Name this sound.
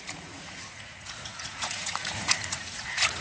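water splashing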